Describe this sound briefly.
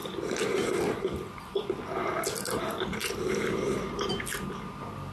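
A person chewing a mouthful of rice and meat close to the microphone, quietly, with many small wet clicks and smacks of the mouth.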